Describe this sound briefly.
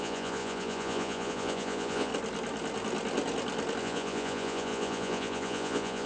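Home sewing machine running steadily, its needle stitching free-motion embroidery through a baseball cap with rapid even strokes.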